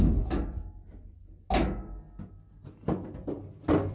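Five sharp metal bangs and clanks, unevenly spaced, some with a short ringing tail. The first and the fourth are the loudest. A faint, steady low hum runs beneath them.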